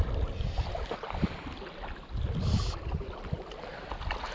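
Wind rumbling on the microphone over small waves lapping on a gravel lakeshore. A short rush of hiss comes through a little past halfway.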